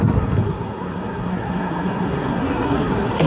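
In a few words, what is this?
camera handling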